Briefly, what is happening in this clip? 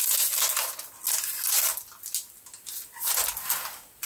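A metal spoon spreading seed crispbread dough thin over baking paper on a baking tray: irregular scraping strokes with the paper rustling, broken by a few short pauses.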